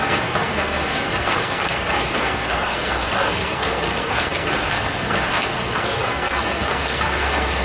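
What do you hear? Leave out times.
Steady rain falling: a dense, even hiss full of small drop ticks.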